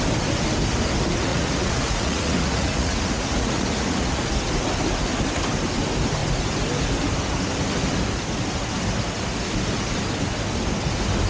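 Seljalandsfoss waterfall pouring into its plunge pool close by: a loud, steady rush of falling water.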